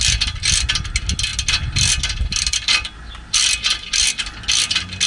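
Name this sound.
ratchet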